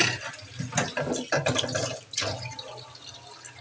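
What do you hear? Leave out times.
Stainless steel kitchen sink being scrubbed and rinsed by hand: irregular water splashing and dripping with wet rubbing on the steel, broken by several sharp splashes. A steady low hum runs underneath.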